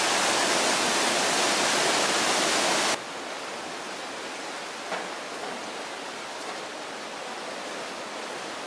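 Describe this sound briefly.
Whitewater river rushing loudly over rapids, a steady roar of water.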